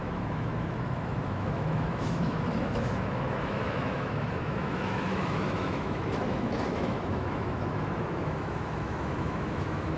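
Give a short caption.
Steady city street traffic noise from passing road vehicles, with a commuter train running on the elevated line.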